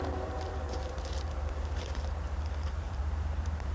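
Diesel freight locomotive's air horn sounding a chord that cuts off about half a second in, then a steady low rumble from the approaching train.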